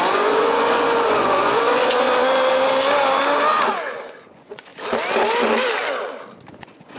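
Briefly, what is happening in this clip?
Chainsaw limbing a felled tree in several bursts of cutting, its pitch rising and sagging as the chain bites into each branch, with short pauses between the cuts.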